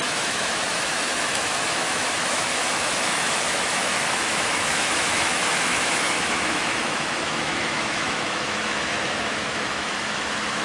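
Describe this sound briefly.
Steady rush of surf breaking at a river-mouth channel, with the faint steady drone of a fishing boat's engine coming in during the latter part.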